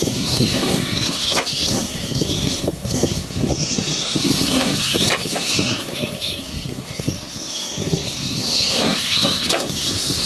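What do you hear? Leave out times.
Radio-controlled Clod Buster monster trucks racing on grass: their electric motors whine, rising and falling in pitch as the trucks speed up and slow down, over a low rumble of tyres and chassis. Several sharp knocks are spread through it.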